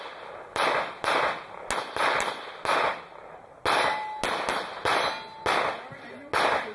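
Handgun fired about a dozen times at an uneven pace, some shots in quick pairs, each shot sharp with a brief echo.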